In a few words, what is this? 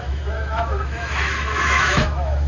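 safety rail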